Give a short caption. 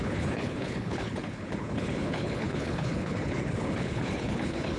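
A mixed freight train of container flatcars and tarp-covered wagons rolling steadily past, its wheels clicking over the rail joints.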